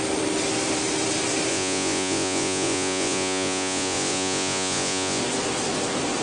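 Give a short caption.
PET bottle washing line running: a steady hiss of spraying and falling water over a constant machine hum.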